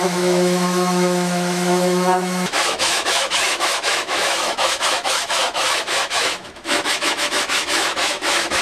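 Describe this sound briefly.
Random orbital sander spinning up and running steadily on an OSB panel.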